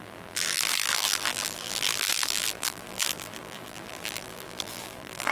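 Papers or a file folder being handled and rustled, with a few light clicks, then a short, louder rasping sound near the end.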